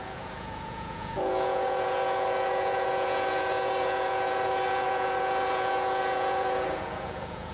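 CSX diesel locomotive's multi-note air horn. One blast cuts off just after the start, and a long steady blast sounds from about a second in until shortly before the end. Underneath is the low running of the locomotives' diesel engines as the train comes on, and the engines grow louder near the end as the lead unit draws close.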